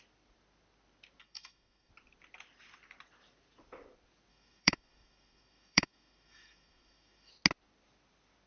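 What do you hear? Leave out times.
Sharp computer mouse clicks, seven of them, spaced irregularly.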